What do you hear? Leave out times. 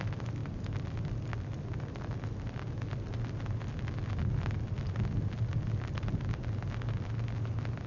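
Steady low rumble with frequent short crackles and clicks throughout: outdoor noise on the microphone by the water.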